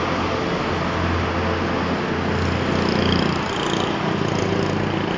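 A motor vehicle running with a steady low hum over general road-traffic noise.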